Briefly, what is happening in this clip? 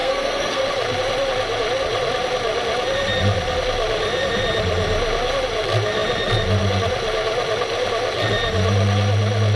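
Steady machinery hum heard underwater, with a whine whose pitch wavers up and down.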